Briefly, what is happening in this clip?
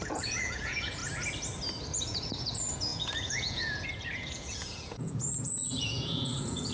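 Several songbirds singing at once, a spring chorus of overlapping trills, warbles and chirps from different birds.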